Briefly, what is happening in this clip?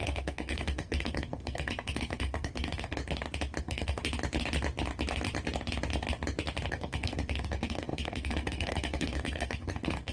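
Fast, continuous typing on a handwired mechanical keyboard. Its lubed tactile switches (Cherry Brown housings with Boba U4T stems) sit under XDA keycaps on a 3D-printed plate taped to cardboard.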